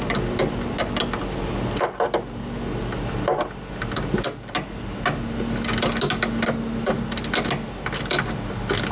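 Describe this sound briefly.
Ratchet wrench with a 10 mm socket clicking in short, irregular runs as it works a screw loose, with the odd knock of the tool against metal.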